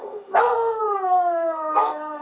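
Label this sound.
dog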